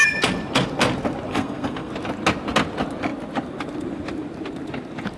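Miniature steam locomotive Synolda and its train rolling slowly past, wheels clacking irregularly over rail joints and points over a steady low rumble. A brief high-pitched squeal comes right at the start.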